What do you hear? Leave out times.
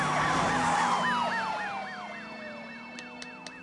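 Police car sirens, several at once.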